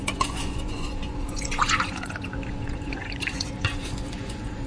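Water poured from a steel vessel into a steel tumbler, trickling and dripping in a few short spells, with light metal clinks.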